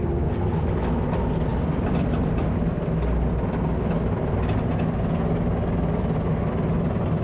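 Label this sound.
excavator engine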